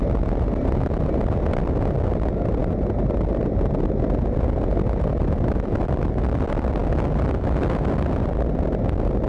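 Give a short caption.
KTM RC 200's single-cylinder engine idling steadily.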